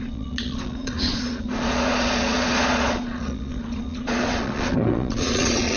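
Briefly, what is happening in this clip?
A person eating instant noodles with a fork.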